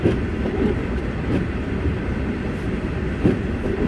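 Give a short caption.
Steady rumble of a car's engine and tyres on a snow-covered road, heard from inside the cabin, with a few scattered knocks.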